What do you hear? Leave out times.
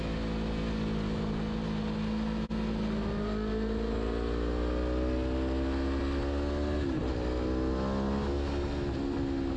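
Aprilia Tuono V4 1100 Factory's V4 engine under way, its pitch climbing and falling over and over as the throttle is opened and closed, with a few quick gear changes along the way.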